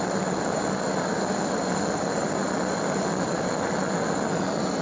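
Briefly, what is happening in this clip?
Homemade Tesla pulse-detonation engine running on LPG and compressed air: a loud, continuous combustion roar with a steady low buzzing hum and a faint high whistle. The engine is holding its resonance, firing steadily.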